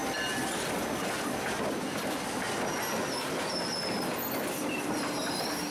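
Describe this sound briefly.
Diesel-hauled passenger train passing close by, with the locomotive's engine giving way to the steady rumble of the cars, wheels clicking over rail joints and squealing in short high bursts.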